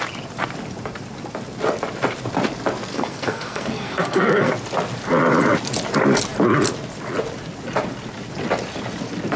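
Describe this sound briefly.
Horses standing and shifting about, hooves stepping on a dirt street.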